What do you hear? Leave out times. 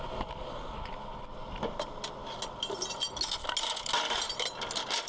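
Tow truck engine idling.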